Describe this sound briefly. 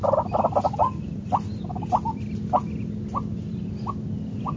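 White-breasted waterhen call played back as a lure.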